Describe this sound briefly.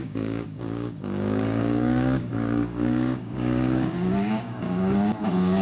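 Motorcycle engine revving over and over, its pitch rising and falling, broken by two sudden short drop-outs.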